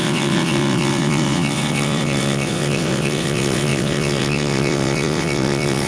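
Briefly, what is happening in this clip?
Tally T6140 dot matrix printer printing a run of labels with its cover off, a little louder than with the cover on. The print head's rapid pin-strike chatter runs on without a break over a steady low hum.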